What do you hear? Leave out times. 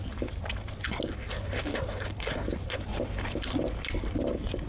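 Close-miked eating sounds: a person chewing rice with curry, greens and raw vegetables eaten by hand, a run of many short wet clicks and crunches. A low steady hum sits underneath.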